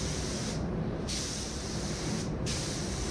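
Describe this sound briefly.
Paint spray gun hissing as a bumper is sprayed, over the steady rumble of the spray booth's ventilation.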